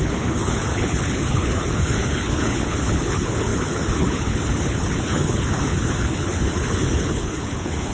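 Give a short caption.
Whitewater rushing through a narrow rock canyon and over a waterfall, a steady, loud, even rush with a deep low end.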